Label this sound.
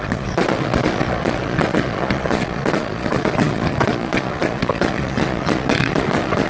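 fireworks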